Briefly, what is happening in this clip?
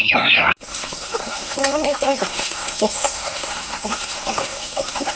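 Aseel chickens clucking, with a chick's rapid, high peeping running through most of it.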